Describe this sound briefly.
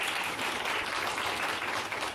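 A small audience applauding.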